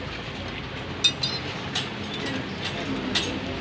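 Steady street traffic noise with a few short, sharp clicks and knocks. A low steady hum sets in about three seconds in.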